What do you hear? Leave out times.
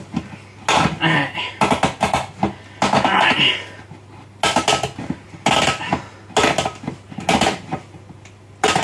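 Hand-held tin opener being cranked around the rim of a tin: a run of irregular sharp clicks and crunches as the blade cuts through the lid.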